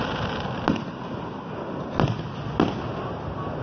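Aerial fireworks going off: three sharp bangs, one about a second in and two close together a little after two seconds.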